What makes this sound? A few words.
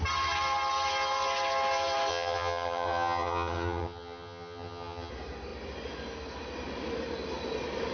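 freight train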